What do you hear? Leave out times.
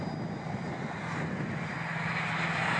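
Electric motor and propeller of a ParkZone T-28 radio-control model airplane buzzing in flight.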